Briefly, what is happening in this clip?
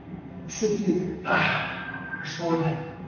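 A man breathing hard from exercise effort.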